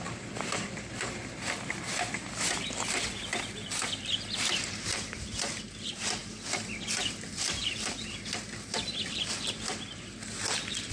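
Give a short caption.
Tea-plucking shears with an attached collecting box clipping the tips of tea bushes.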